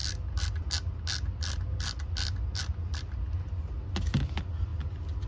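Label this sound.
ratchet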